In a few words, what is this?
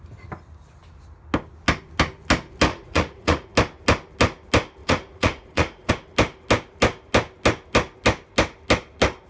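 wooden dowel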